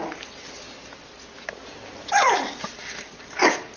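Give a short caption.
Month-old Yorkshire terrier puppies yelping.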